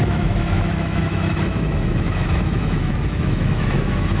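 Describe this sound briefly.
Triumph Bonneville Bobber Black's 1200 cc parallel-twin engine through a full exhaust system, heard from the saddle while riding. The note climbs under acceleration, with a few brief dips along the way.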